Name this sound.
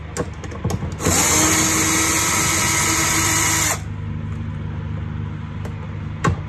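cordless drill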